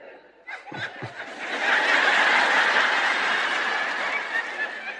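A large audience laughing: a few scattered laughs at first, swelling into broad crowd laughter about two seconds in, then fading away near the end.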